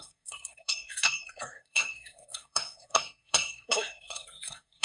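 Freshwater snail shells clinking against a small steel bowl and steel basin as they are rubbed and washed clean of sand: repeated sharp clinks, two or three a second, each with a brief metallic ring.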